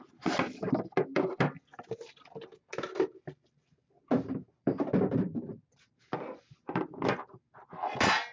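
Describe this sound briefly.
A sealed 2014-15 Upper Deck The Cup hockey card box being torn open and its packaging handled: irregular ripping, rustling and knocks.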